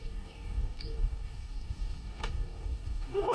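Lakeside outdoor ambience: a steady low rumble of wind on the microphone with faint, scattered bird chirps. Near the end comes a brief, loud vocal exclamation.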